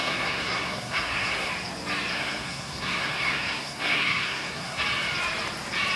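Harsh animal calls or buzzes repeating evenly about once a second, each lasting most of a second, over a steady high-pitched hiss.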